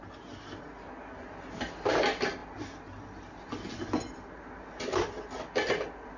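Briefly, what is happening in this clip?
Digestive biscuits being dropped and stacked into the plastic bowl of a Kenwood food processor: irregular light clacks and scrapes.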